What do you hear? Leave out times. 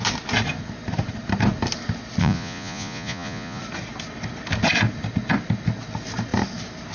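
Screwdriver turning screws into the plastic housing of a Snap-On timing light: irregular clicks and knocks of the tool and screws against the plastic case, with a little rubbing.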